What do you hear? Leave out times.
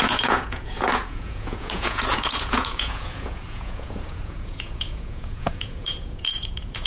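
Sticks of blackboard chalk clicking and clacking against each other as they are handled and stacked: many sharp, irregular clinks, with a few longer rattling shuffles of the bundle.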